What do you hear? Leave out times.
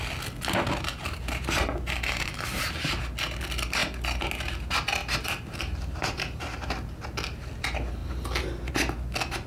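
Scissors snipping through glossy magazine paper in many short, irregular cuts, with the page rustling as it is turned.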